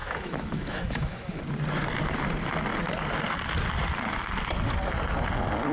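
Mountain bike rolling off grass onto a gravel path: tyres crunching on loose gravel with scattered sharp clicks of stones and bike rattle, over a low wind rumble on the helmet-camera microphone.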